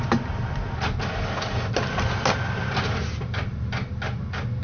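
Printer running: a string of short mechanical clicks and strokes over a steady low hum.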